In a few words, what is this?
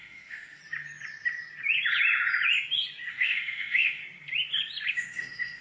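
songbird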